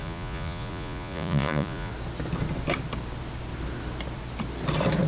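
A few faint, light clicks of metal tweezers against small parts of a disassembled Banham lock as its tiny springs are picked out.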